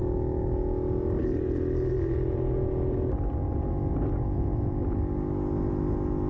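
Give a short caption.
Puch 250 TF motorcycle's two-stroke engine running while riding, its note rising and falling with the throttle, heard from on the bike along with wind and road noise.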